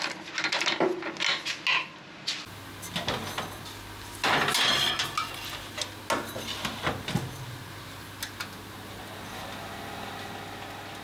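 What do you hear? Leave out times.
Turning gouge cutting a spinning applewood blank on a wood lathe.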